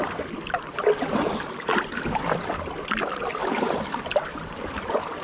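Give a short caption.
Kayak paddle strokes in calm water: the blades dipping and pulling, with steady splashing, dripping and trickling close by and no even rhythm.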